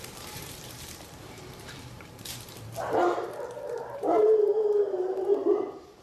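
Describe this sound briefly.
An animal's drawn-out howling calls, three of them.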